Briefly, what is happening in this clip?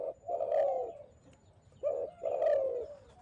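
Spotted dove cooing over and over.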